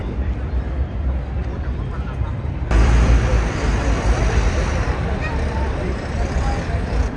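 Busy city street ambience: road traffic with a steady low rumble and the chatter of a crowd of people. The sound changes abruptly twice as the shots cut.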